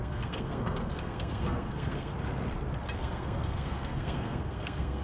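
A diesel semi truck idling with a steady low rumble, with irregular light clicks and scuffs over it.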